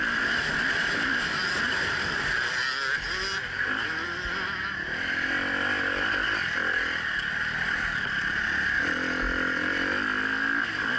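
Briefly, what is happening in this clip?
Enduro dirt bike's engine heard close up from the rider, revs rising and falling repeatedly as it is ridden along a dirt track, over a steady high-pitched hiss.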